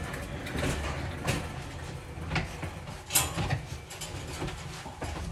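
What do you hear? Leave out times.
Wire dog crate clinking and rattling in short knocks as hands work its bars and door, with a puppy inside.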